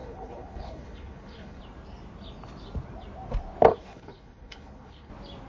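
Small birds chirping over and over in short high notes, over a low steady rumble, with one brief loud sound about three and a half seconds in.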